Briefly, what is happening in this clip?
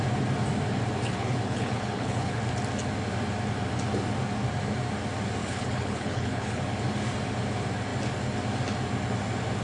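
Electric fan running with a steady hum, with a few soft clicks from eating.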